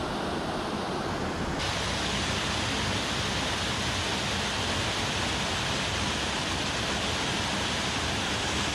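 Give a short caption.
Steady rush of flowing river water over rocks. The hiss shifts abruptly in tone and brightness a few times.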